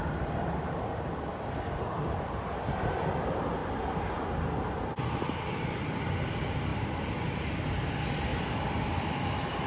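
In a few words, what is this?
jet aircraft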